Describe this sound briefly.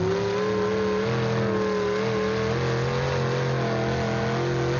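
Mud trucks' engines held at high revs under heavy load as they strain against each other in a tug-of-war pull.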